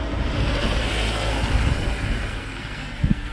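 A motor vehicle passing on the street: engine and tyre noise swell to a peak a second or two in, then fade away.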